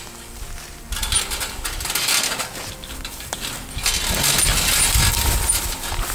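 Woven-wire field fence rattling and clinking in irregular bursts, twice, as a goat whose head is stuck in the mesh is pulled and struggles free.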